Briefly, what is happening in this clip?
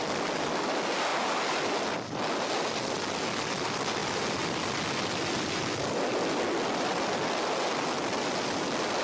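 Steady rush of freefall wind over a helmet camera's microphone.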